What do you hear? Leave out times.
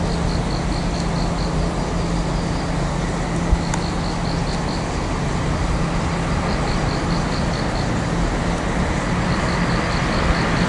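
Diesel-engined demolition machinery running with a steady low hum.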